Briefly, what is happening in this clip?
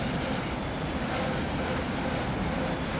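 Freight train cars rolling steadily past: a continuous rumble of steel wheels on rail with clickety-clack over the rail joints, and at times a faint wheel squeal.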